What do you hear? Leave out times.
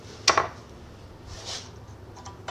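Metal clinks and clicks from hex-key wrenches and a lathe's back gear guard being unscrewed and lifted off the headstock.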